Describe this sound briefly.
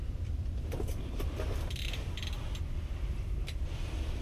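Light ice-fishing reel working against a northern pike hooked on 4-pound line: several short spells of ratcheting drag and reel clicking as the fish pulls and is cranked in, over a steady low rumble.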